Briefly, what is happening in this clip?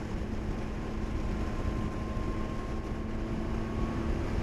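2022 Can-Am Ryker 900's three-cylinder engine running at a steady pitch at road speed, under a steady rush of wind and road noise.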